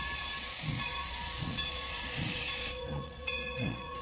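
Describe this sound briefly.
Steam locomotive (2-8-0 #40) getting under way.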